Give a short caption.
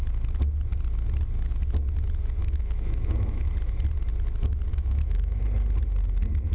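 Vehicle engine and road noise heard from inside the cab while driving on a wet road: a steady low rumble that never drops away.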